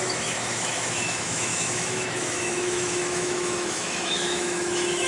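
Amkodor skid-steer loader's diesel engine running steadily under load, with a steady whine over the engine noise, while it works its bucket in rubble.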